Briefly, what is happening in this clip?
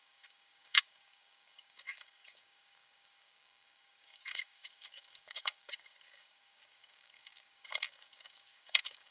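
Small clicks, taps and rattles of metal parts and tools being handled on a vacuum tube amplifier chassis.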